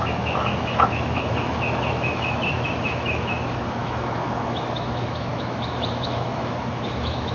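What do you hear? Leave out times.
Small birds chirping in repeated rapid chattering trills, with a few sharp clicks from steel pipe clamps being adjusted and tightened.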